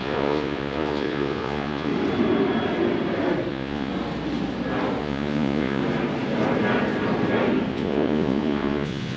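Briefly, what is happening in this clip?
Loud engine noise from something passing.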